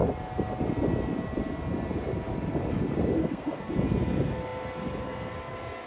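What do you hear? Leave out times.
Electric locomotive hauling a container freight train past, the wagons rumbling and clattering over the rails with several steady whining tones above.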